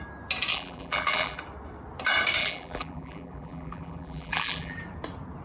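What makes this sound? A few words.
wrench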